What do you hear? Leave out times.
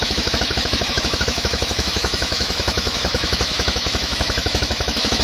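Engine-driven homemade circular sawmill running steadily, its large blade ripping teak lengthwise into rafters.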